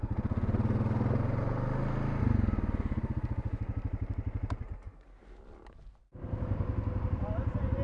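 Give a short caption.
Honda Rubicon ATV engine running steadily under a rider on a rough trail.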